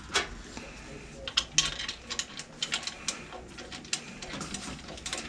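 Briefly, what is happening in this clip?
Runs of fast metallic clicking as the four bolts holding the pump base plate to the dishwasher's electric motor are put in and tightened.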